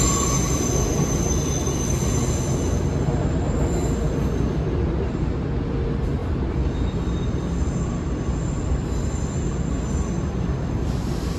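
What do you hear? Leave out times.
Nankai electric train's wheels squealing on curved track and points as it slowly approaches, over the steady rumble of the train.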